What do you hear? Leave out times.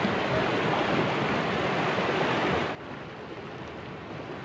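Floodwater rushing through a concrete road culvert and out in turbulent white water, a loud, steady rush.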